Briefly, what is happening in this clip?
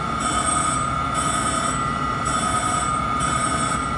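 Mitsui MSG-200 surface grinder running: a steady whine from the spinning wheel.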